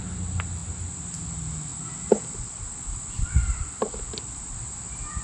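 Steady, high-pitched late-summer insect chorus, with a low hum that fades out about one and a half seconds in. A few light snaps and rustles come from the potted garden plants being handled.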